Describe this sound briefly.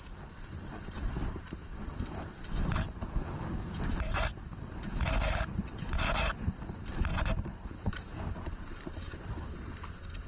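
Skis sliding over packed, groomed snow, with wind buffeting the microphone.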